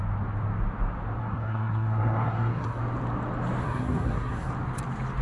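Steady low hum of a bass boat's electric trolling motor running while the boat holds position, with a sharp click near the end.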